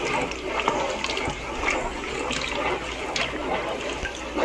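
Cooking oil, mixed with bleach, poured from a plastic bucket in a stream into a plastic basin of lye solution: a faint liquid trickle and splash.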